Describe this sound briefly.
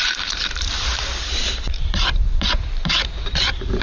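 Knife crunching and cracking through the crisp baked crust of an oven-baked pilaf, with irregular crackles and scrapes of the blade and spatula against the crust and the wooden board.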